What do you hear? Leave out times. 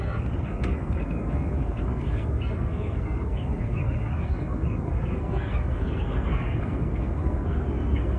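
Birds calling over a steady low rumble.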